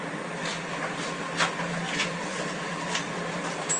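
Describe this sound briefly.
Scattered clinks and taps of metal utensils against a steel candy cooling table as hot sugar syrup is poured and worked, over a steady workshop hum.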